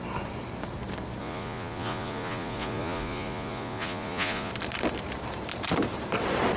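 Skin and feathers being pulled and torn off a grouse's legs by hand. Faint small crackles come at first, then a run of louder tearing and crackling sounds in the second half, loudest about five and a half seconds in.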